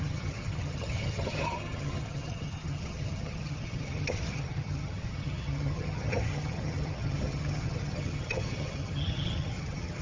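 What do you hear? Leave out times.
Wooden spatula scraping and knocking against a clay cooking pot as cooked brinjal curry is scooped out.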